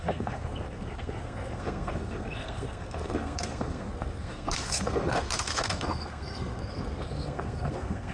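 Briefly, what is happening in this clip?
Longswords clashing during a sparring exchange: a few sharp knocks.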